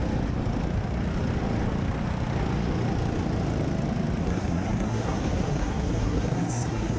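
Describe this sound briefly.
Go-kart engine running hard at speed, heard from on board the kart. Its pitch rises and falls slightly with the throttle.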